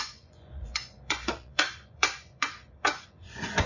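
Wooden spoon knocking and scraping against the stainless steel Thermomix bowl while stirring diced onion: a run of quick knocks, about two a second. The stirring checks that the food has not stuck to the bottom.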